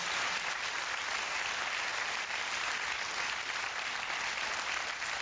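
Studio audience applauding steadily, easing off near the end.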